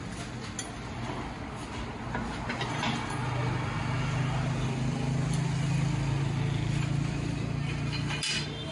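A machine running with a steady low hum that grows louder about three and a half seconds in, and one sharp metallic clank near the end.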